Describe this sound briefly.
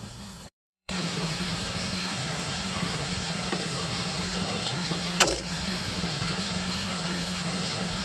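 The 392 V8 gas engine of a 1969 International Loadstar 1700 fire truck idling steadily, heard from under the truck beside the front axle.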